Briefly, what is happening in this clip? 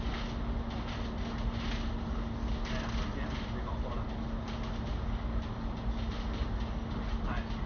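Interior noise of a New World First Bus ADL Enviro500 MMC double-decker cruising at steady speed. Its Cummins L9 Euro 6 diesel and ZF Ecolife automatic drivetrain keep up a constant drone with a steady hum, over road rumble, with scattered short rattles and clicks from the body.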